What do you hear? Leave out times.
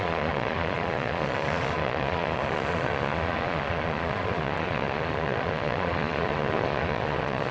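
A powered paraglider's engine and propeller run steadily in flight, giving a continuous, even drone.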